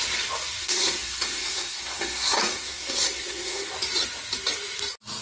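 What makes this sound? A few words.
frying pan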